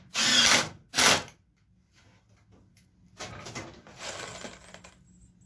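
Screws being driven into pine boards with a cordless drill, heard as short rasping bursts: two loud ones in the first second and a half, then several quieter, choppier ones around the fourth and fifth seconds.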